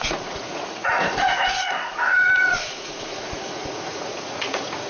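A rooster crowing about a second in: a call in several notes, the last one held, over a steady low hiss.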